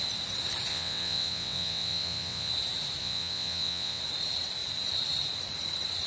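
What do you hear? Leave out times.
Crickets trilling steadily in one high, even tone.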